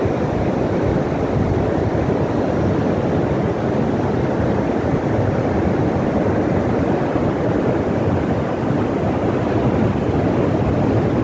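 Sea surf breaking and washing up over flat wet sand: a steady, unbroken rushing.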